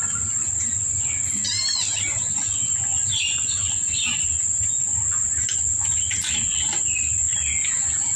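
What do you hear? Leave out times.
A steady high-pitched insect trill.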